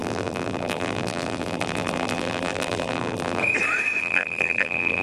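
Swimming-hall crowd murmur with scattered taps and clatter; almost three and a half seconds in, a referee's whistle starts one long, steady, high blast. This is the long whistle that calls swimmers up onto the starting blocks before a race.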